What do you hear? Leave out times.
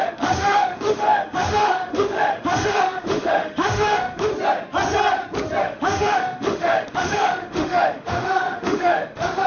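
Crowd of men doing sina zani matam.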